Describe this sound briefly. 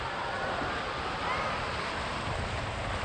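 Broken surf washing around in the shallows, with wind buffeting the microphone and faint distant shouts of children.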